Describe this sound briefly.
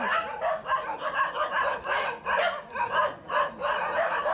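Chickens clucking and small dogs yapping, a busy run of short, irregular calls.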